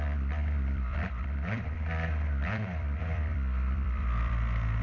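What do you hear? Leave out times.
Two-stroke Yamaha YZ motocross bike engine running hard under the rider.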